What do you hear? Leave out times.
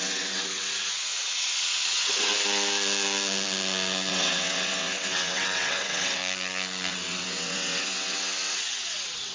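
Corded jigsaw cutting a circle out of thin galvanized sheet metal, its motor running with a steady whine and rasp.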